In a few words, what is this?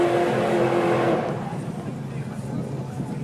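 car engine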